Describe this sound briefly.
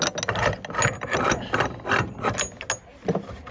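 Irregular metal clicks and clacks of a ball joint press being wound tight by hand and wrench, pressing on a Vitamix blender's blade shaft to force out its worn sealed bearing.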